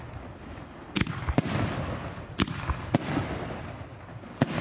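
Aerial firework shells going off: five sharp bangs, two of them in quick pairs, each trailing off in a rolling echo.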